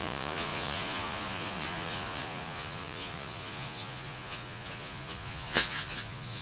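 Steady low background hum with scattered light clicks, and one sharp click about five and a half seconds in, from a grilled snail's shell being handled with a metal pick.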